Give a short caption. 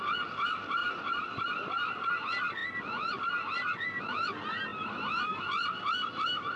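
A flock of gulls calling all at once, a dense, unbroken run of short overlapping cries.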